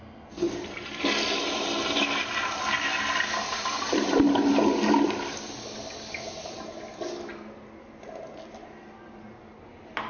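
1980s Eljer Sanus toilet flushing on a flushometer valve: a sudden rush of water about half a second in that swirls down the bowl and tapers off over the next several seconds. A couple of sharp clicks come near the end.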